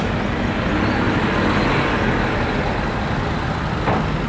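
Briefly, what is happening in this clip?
Roadside traffic.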